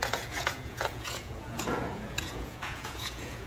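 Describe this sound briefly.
A metal ladle scraping and clinking against the inside of a metal pot as it stirs boiling ramen noodles in army stew.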